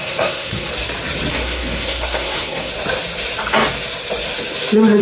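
Eating sounds: hands mixing rice with dal and chicken on steel plates, a soft steady rustle with a few light clicks. A brief vocal sound near the end.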